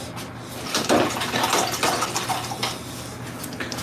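A paintbrush being rinsed in a container of water: a few short sloshes and clicks about one to three seconds in, the first the loudest.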